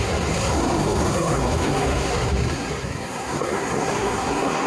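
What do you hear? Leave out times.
Ocean surf.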